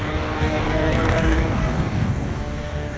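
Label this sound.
model airplane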